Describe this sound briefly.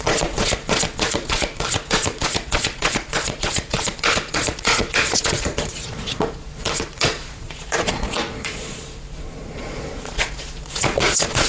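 A deck of Lenormand cards being shuffled by hand: quick papery clicks and slaps of card on card in long runs.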